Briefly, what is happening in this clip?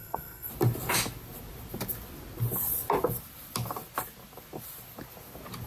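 Soft fabric rustling and scattered small clicks and knocks as cotton patchwork pieces are handled and positioned under a sewing machine's presser foot.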